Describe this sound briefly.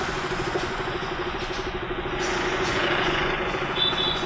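Motorcycle engine idling steadily with an even pulse.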